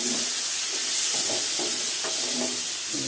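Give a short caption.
Onions, tomatoes and green chillies frying in oil in an aluminium kadai, a steady sizzle, while a flat spatula stirs and scrapes them around the pan.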